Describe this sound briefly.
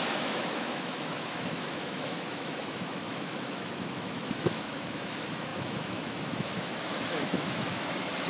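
Rough sea surf breaking over rocks and around a jetty.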